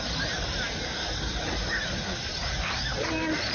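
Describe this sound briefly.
Insects chirring in one steady, high, faint tone.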